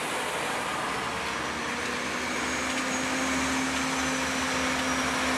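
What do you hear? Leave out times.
A steady stream of heavy highway traffic passing close by: diesel trucks, road trains among them, and cars, with engine noise and tyre roar.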